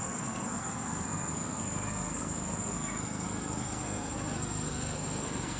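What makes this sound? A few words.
insects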